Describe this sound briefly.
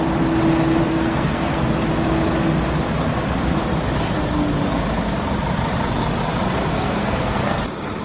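Scania P230 street sweeper's diesel engine running as the truck drives slowly about.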